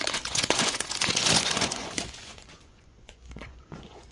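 Foil trading-card pack crinkling as it is opened and the cards are pulled out, for about two seconds; after that only faint handling of the cards.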